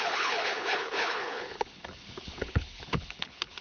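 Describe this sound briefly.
Chainsaw cutting tree limbs.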